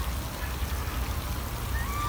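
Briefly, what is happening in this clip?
Domestic geese on a pond honking: a string of short, nasal calls at irregular intervals.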